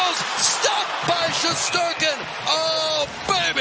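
Excited play-by-play commentary of an ice hockey game, with one long drawn-out call about three seconds in, over a steady arena din and a few sharp knocks.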